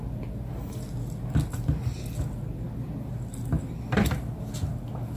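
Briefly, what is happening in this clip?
A person eating lechon and rice with the fingers.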